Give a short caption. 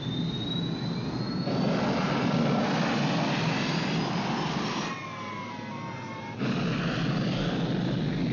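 Engine noise from an action-film soundtrack.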